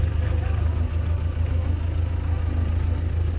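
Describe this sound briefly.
Ursus 902 tractor's four-cylinder diesel engine running steadily under load while pulling a mounted plough, a loud, even low drone.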